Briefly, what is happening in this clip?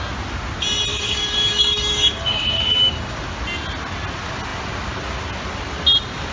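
Heavy, slow-moving city traffic of cars, auto-rickshaws, buses and trucks.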